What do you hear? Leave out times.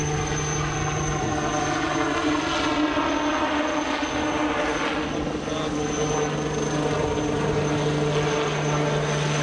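Aircraft noise: a helicopter's rotor and turbine with steady low engine tones.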